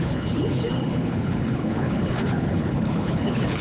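Steady low hum of a supermarket's produce section, with faint voices and a few brief crinkles of a thin plastic produce bag being handled.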